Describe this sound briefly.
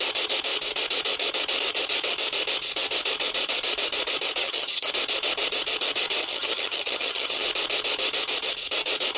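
Steady radio static hiss with a fine rapid flutter, typical of an SB7 spirit box sweeping through radio stations.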